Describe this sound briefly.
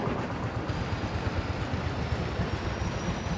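Old tractor and lorry engines running as the vehicles drive past one after another.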